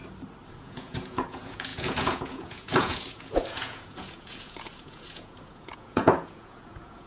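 Knife slicing through the top of a whole garlic bulb on a wooden cutting board, the papery skin crackling and the cloves crunching for a few seconds; a sharp knock comes a couple of seconds later.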